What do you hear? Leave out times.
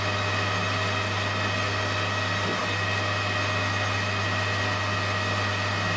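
Metal lathe running while turning aluminium stock, a steady machine hum.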